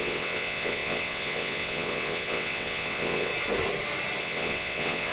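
Handheld electric mixer running steadily, its beaters whirring through cake batter in a stainless steel bowl.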